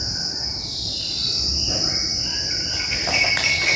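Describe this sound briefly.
Steady high-pitched chirring of insects.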